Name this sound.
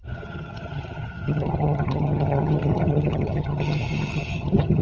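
scuba bubbles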